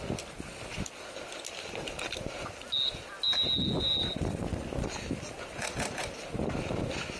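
Distant voices and footfalls on dirt, with scattered light clicks. About three seconds in, a short high-pitched beep is followed by a longer one of about a second.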